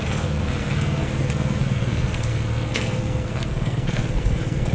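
An engine running steadily at an even speed, a low drone, with wind on the microphone.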